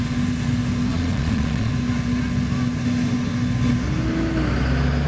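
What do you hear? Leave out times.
Landing Craft Air Cushion (LCAC) hovercraft running their gas turbine engines, lift fans and propellers.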